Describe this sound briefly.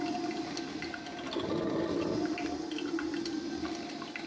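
DeLonghi drip filter coffee maker brewing: a steady low hum with gurgling, spluttering bursts as the heated water is pushed up to the filter.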